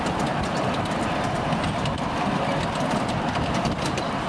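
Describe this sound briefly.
Ride-on live steam miniature locomotive running along the track: a steady rush of noise with many sharp clicks of the wheels on the rails.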